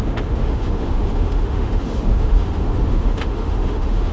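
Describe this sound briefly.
Car pulling away and accelerating.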